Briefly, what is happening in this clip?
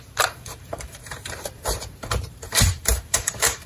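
MGC V1 3x3 speed cube being turned with bare feet: an irregular run of quick plastic clicks and clacks as the layers turn, with brief pauses between bursts of turns.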